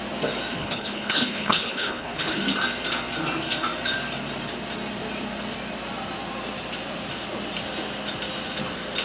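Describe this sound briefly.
Stainless steel feeding pan clinking and rattling in scattered, irregular knocks as five-week-old Curly-Coated Retriever puppies eat from it and push it about.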